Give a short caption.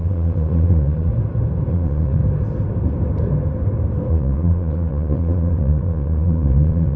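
A tram running along its rails: a steady low rumble of wheels and running gear with a held hum.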